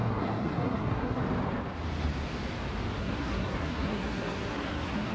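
Red London double-decker bus running along a city street: a steady engine hum under a loud, even rush of road and traffic noise, easing slightly about one and a half seconds in.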